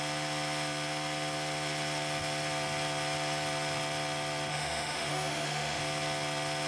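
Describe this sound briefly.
Honda GX35 four-stroke engine of a CY50 folding mini tiller running steadily.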